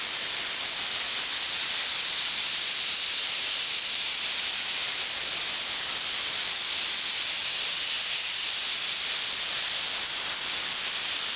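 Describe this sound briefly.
Grex Tritium TS airbrush with a 0.5mm nozzle spraying thinned acrylic paint at 20 psi.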